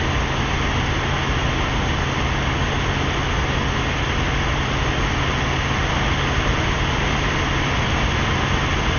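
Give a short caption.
Helicopter in steady forward flight, heard from inside the cabin: a loud, unchanging engine and rotor drone with wind noise.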